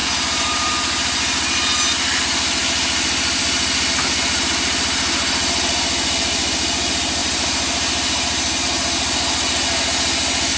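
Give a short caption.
Large vertical band saw running steadily: a constant, even machine hum with no rise or fall that would mark the blade biting into wood.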